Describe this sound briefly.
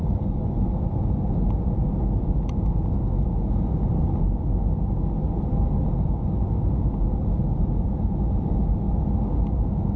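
Steady cabin noise of a jet airliner in flight: a loud, even, low rumble of engines and airflow.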